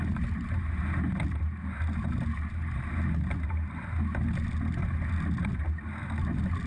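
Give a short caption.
Water rushing along the hull of a double scull being rowed, with steady low wind buffeting on a microphone fixed to the boat.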